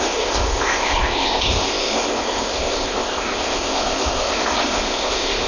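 Hot oil sizzling steadily around balls of urad dal and rice batter deep-frying in a pan, with a few faint clicks and a short dull bump near the end.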